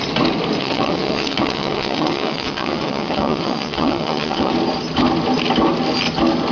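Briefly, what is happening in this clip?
Horizontal flow-wrap (pillow-pack) packaging machine running.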